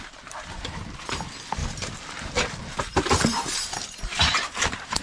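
Metal climbing gear clinking, knocking and scraping against rock and ice in irregular strikes, loudest around the middle.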